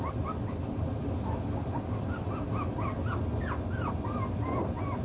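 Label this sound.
puppy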